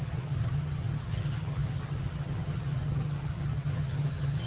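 Steady low outdoor rumble with a hiss over it, like wind buffeting the microphone. Near the end, a short high chirp glides downward.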